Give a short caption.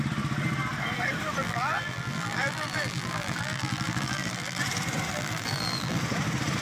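Several small motorcycles running together at a slow riding pace, a steady engine drone.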